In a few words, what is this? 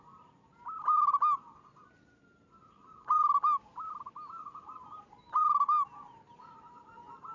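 zebra dove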